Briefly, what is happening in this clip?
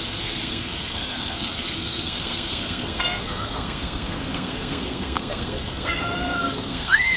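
A few short, high mews from newborn kittens, each rising and falling in pitch.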